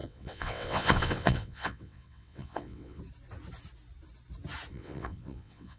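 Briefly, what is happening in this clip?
Pencil writing on the pages of a paperback sudoku book: faint, short scratching strokes.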